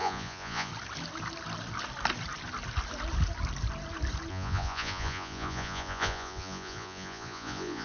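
Water trickling and spattering on an inflatable garden water slide, with scattered sharp splashes as a child and a German Shepherd step about in the wet slide.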